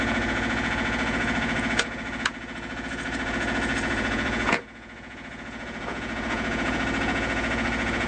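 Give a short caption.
Sailboat's inboard engine running steadily, heard from inside the cabin as a low drone, with a few sharp clicks and knocks.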